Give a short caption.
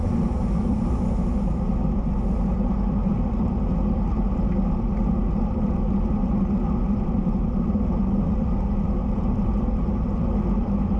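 Steady wind rush buffeting the microphone of a bike-mounted action camera on a road bike at racing speed, mixed with road noise.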